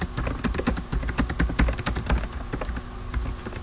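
Typing on a computer keyboard: a quick run of key clicks that thins out over the last second or so.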